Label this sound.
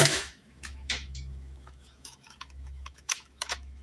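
air rifle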